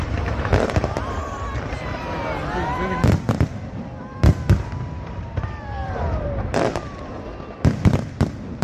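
Fireworks display: sharp bangs of bursting shells at irregular intervals, coming in a quick run of reports near the end, with sliding whistling tones that glide down in pitch between the bangs over a steady rumble.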